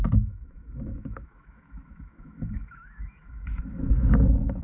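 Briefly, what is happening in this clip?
Underwater sound from a scuba diver's camera: low bubble rumbles from the diver's regulator exhalations.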